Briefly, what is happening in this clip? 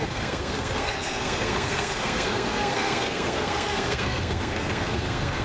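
Double-stack container freight train's well cars rolling past close by: steady steel-wheel-on-rail noise with clatter and faint falling wheel squeal.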